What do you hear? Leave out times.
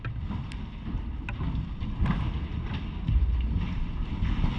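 Explosive cutting charges going off on a 300-foot structural steel water tower.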